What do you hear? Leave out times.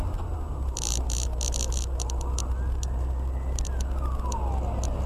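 Dashcam recording of a car driving on a road.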